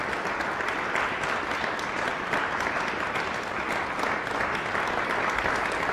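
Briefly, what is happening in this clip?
A small audience applauding steadily.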